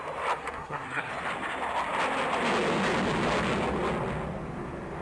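Military jet fighter's engine noise during a low display pass. It swells to its loudest about halfway through, then eases slightly.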